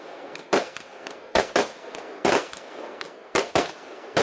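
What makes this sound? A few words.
fireworks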